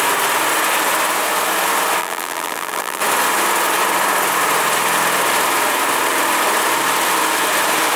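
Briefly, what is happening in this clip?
Walk-behind concrete power trowel running steadily, its small petrol engine driving the rotating blades over a fresh concrete slab.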